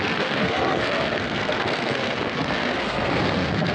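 Steady rush of wind noise on a motorcycle rider's camera microphone while riding, with engine and road noise mixed in beneath.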